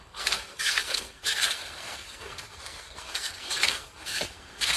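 A small hand clam rake scraping and digging into wet, gritty tidal-flat sand in a series of short, irregular strokes while digging for Manila clams.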